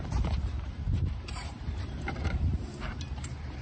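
Scattered low thumps and a few light knocks of footsteps and handling on a wooden deck, the loudest thump about a second in.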